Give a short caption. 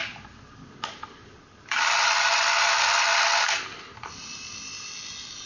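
Braun Nizo 156 Macro Super 8 camera: a series of sharp clicks as its controls are worked.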